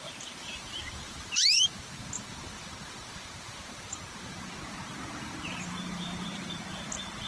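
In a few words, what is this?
canary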